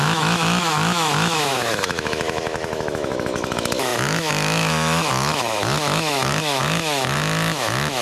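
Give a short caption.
Top-handle chainsaw cutting ash limbs.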